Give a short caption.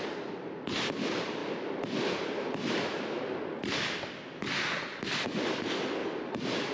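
Consumer aerial fireworks firing in rapid succession: a dense run of sharp pops and crackling bursts over a continuous hiss.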